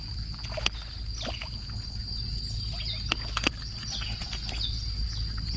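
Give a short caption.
Outdoor ambience: a steady rumble of wind on the microphone under a constant high insect drone, with scattered short falling bird chirps and a few sharp clicks.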